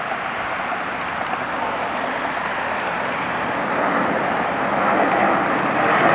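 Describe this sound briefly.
Boeing 787-8 jet engines at takeoff thrust as the airliner lifts off and climbs out.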